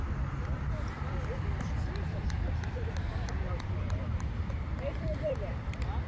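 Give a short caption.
Scattered distant voices of players and spectators talking on an open field, over a steady low rumble.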